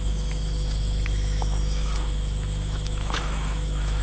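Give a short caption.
Forest ambience of insects trilling steadily at a high pitch, over a low hum.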